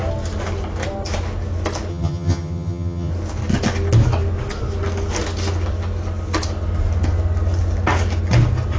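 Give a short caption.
Trading cards and card packs handled on a tabletop.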